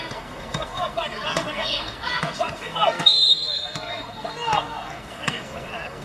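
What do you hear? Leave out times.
Football pitch sound.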